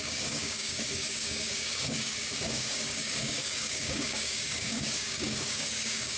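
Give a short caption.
Kitchen tap running into a stainless steel sink, the water splashing over hands rubbing chopped vegetables in a metal mesh colander. A few short sharp knocks come through the steady rush of water.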